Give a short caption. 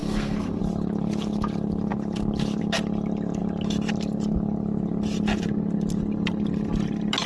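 Steady hum of a boat engine running.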